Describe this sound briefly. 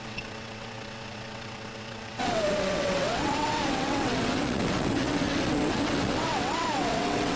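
Micro FPV quadcopter's brushless motors whining.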